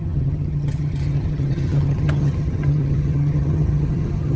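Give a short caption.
Car engine running and tyres rolling on a wet road, heard from inside the cabin as a steady low rumble.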